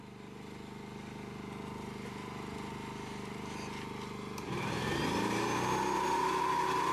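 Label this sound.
small engine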